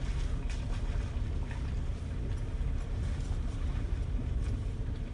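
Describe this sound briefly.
Jeep's engine and drivetrain running low and steady, heard from inside the cab while crawling along a muddy, rutted trail, with scattered small knocks and rattles.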